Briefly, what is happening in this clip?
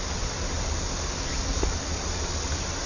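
Steady, high-pitched chorus of insects shrilling without a break.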